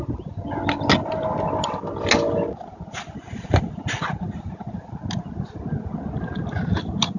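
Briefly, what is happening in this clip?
Sharp clicks and knocks from hands working the car's charge-port door and the charger, over a low outdoor rumble.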